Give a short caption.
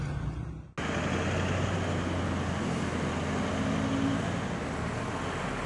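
Street traffic.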